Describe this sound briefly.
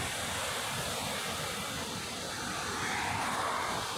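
Steady rushing roar of a large waterfall tumbling down a rock face.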